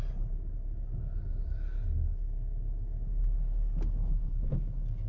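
Low, steady rumble of a car heard from inside the cabin as it creeps along under its automatic self-parking, with two faint clicks near the end.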